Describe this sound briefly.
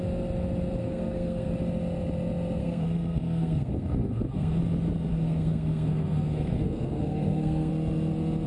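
Sport motorcycle's engine running at road speed, heard from on the bike with wind noise.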